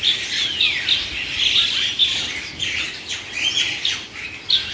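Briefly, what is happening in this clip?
Birds chirping, a dense run of short, high, overlapping chirps and calls with no pauses.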